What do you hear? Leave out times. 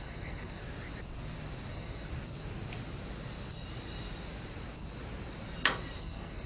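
A steady, high-pitched insect trill pulsing evenly throughout.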